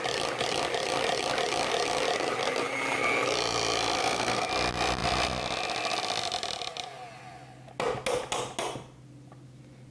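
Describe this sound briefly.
Electric hand mixer running, beating cream cheese and minced shallot in a bowl.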